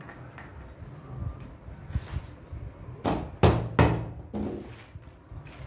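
Hammer driving the nails of small plastic cable clips into a wooden strip. A few light clicks and taps come first, then four sharp hammer blows in quick succession a little past the middle, the second the loudest.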